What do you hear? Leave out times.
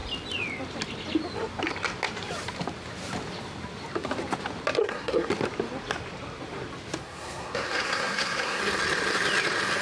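Panasonic blender motor running, chopping pandan leaves in water. A few knocks come first.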